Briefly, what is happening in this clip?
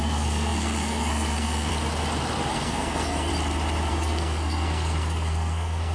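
Heavy diesel trucks passing close and pulling away, their engines running with a steady low drone.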